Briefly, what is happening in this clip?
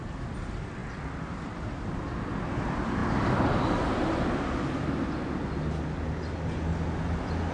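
Kawasaki ZRX1200R's inline-four engine idling through a Nojima FASARM titanium racing exhaust.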